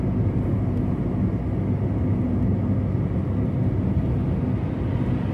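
Car driving at highway speed: a steady rumble of engine and tyre road noise heard from inside the cabin.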